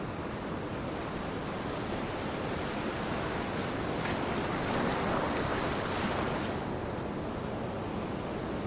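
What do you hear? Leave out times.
Ocean surf.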